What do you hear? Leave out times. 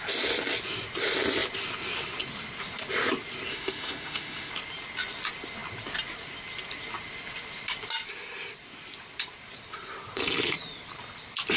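A person eating instant noodles.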